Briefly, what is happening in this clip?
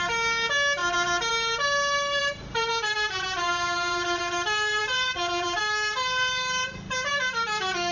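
Bus telolet: a Basuri multi-tone air horn on a coach playing two tunes of quick stepped notes.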